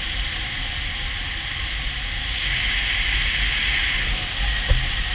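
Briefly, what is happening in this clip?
Steady rush of wind over a camera microphone in paramotor flight, swelling louder a few times.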